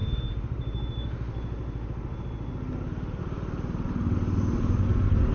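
Motorcycle engine running at road speed with road and wind noise; it grows louder and higher about four seconds in as the bike speeds up.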